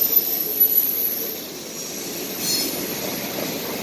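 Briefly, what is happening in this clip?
Freight train of covered hopper cars rolling past close by: a steady rumble of steel wheels on rail.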